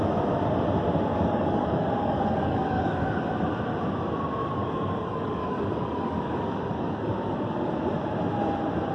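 Electric metro train moving along a station platform, its cars rumbling past steadily, with a motor whine that slowly falls in pitch.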